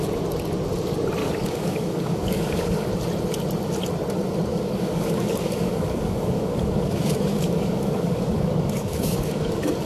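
Steady rush of a fast-flowing river current around and against a small wooden canoe's hull, with scattered light ticks.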